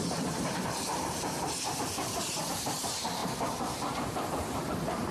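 Steam locomotive passing with a train, steam hissing out around its cylinders over the rumble and clatter of wheels on rails. The hiss is strongest in the first three seconds or so.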